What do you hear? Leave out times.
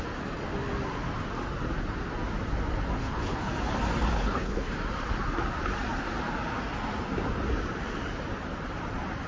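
Road traffic at a city intersection: cars, vans and a motor scooter passing close by over a steady rumble.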